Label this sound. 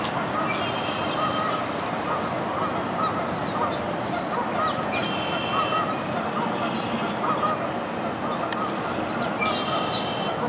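rain and birds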